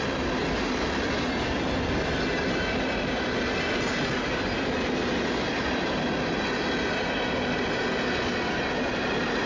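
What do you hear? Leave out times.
Freight train of open-top hopper cars rolling steadily past, steel wheels rumbling on the rails with a steady high-pitched squeal from the wheels.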